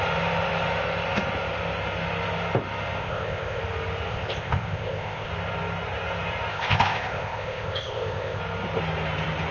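Diesel engines of a track-mounted caisson drill rig and a compact track loader running steadily. A few sharp knocks break in, the loudest about six and a half seconds in.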